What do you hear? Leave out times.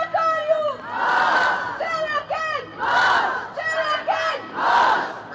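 Demonstrators chanting in call and response.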